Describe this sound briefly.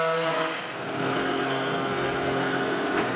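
Shop air tools at work: a pneumatic tool cutting at the spot-welded rear deck filler panel of a 1968 Camaro, fed by a running air compressor.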